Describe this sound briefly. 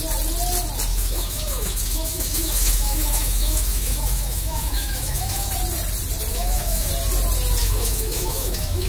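Water spraying from a garden hose nozzle onto a wet tiled floor, a steady hiss.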